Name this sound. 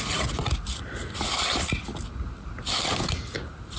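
trading cards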